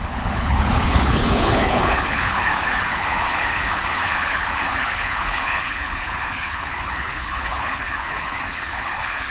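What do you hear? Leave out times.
Passenger train passing.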